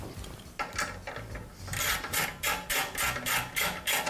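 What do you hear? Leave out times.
Hand socket ratchet clicking as it drives screws into a small engine, in several runs of rapid clicks with short pauses between them.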